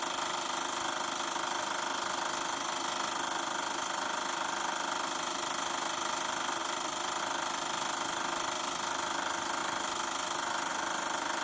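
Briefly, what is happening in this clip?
Super 8 film projector running, a steady mechanical whir from its motor and film transport with no soundtrack playing.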